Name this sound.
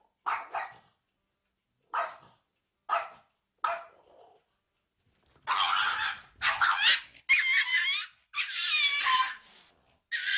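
dog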